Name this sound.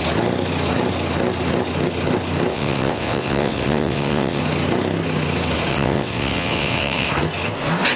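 truck engine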